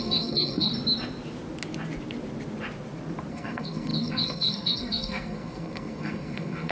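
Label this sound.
bird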